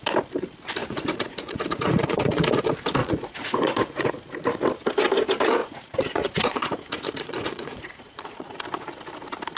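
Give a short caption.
Ratchet wrench clicking as the 10 mm bolts of the wiper motor and transmission assembly are backed out, sped up, with clinks and rattles of metal parts.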